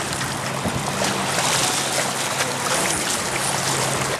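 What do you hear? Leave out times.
Lake water washing and splashing against the rocks at the water's edge, a steady rushing wash that cuts in after a brief moment of silence.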